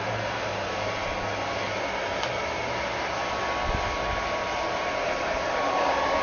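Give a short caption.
Handheld hair dryer running steadily, a continuous rush of air with a steady motor whine, blowing damp hair dry.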